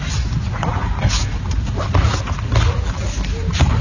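Bare feet padding and light thuds on the foam mats as attackers move in, scattered a few times a second, over a low murmur of voices in the hall.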